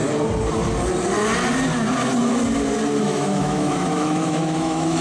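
Motorcycle engines revving as sport bikes ride by, the pitch rising and falling several times.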